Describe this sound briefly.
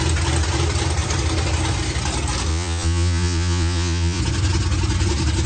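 427 cubic-inch LSX V8 idling steadily with the transmission in park.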